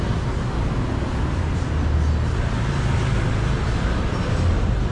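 City street traffic: a steady low rumble of vehicle engines and road noise.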